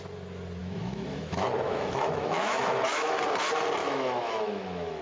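Car engine revving hard. It swells to a peak about halfway, with several sharp cracks, then its pitch falls as it fades out.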